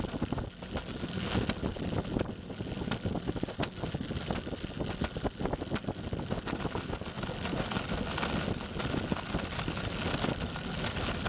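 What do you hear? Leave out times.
Electric skateboard riding over pavement, heard from a camera mounted on the board: a steady, loud rumble of the wheels and drive, with wind buffeting the microphone.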